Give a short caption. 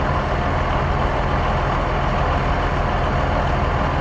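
A heavy vehicle's engine idling steadily, with no change in pitch.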